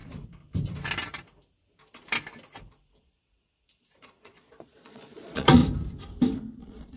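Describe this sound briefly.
Hand tools working a furnace gas valve off its steel gas pipe.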